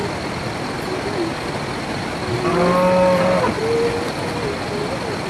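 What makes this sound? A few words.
cow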